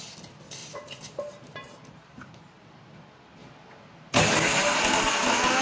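Dry-roasted whole spices rattling and clicking into a stainless steel mixer-grinder jar. Then, near the end, the grinder's motor runs loudly for about a second and a half, grinding the spices into masala powder, and cuts off abruptly.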